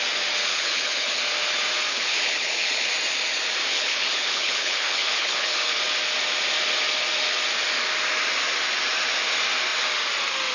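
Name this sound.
angle grinder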